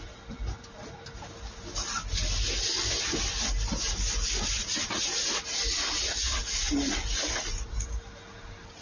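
Close rubbing and rustling handling noise with scattered clicks and knocks, loud for about six seconds from about two seconds in.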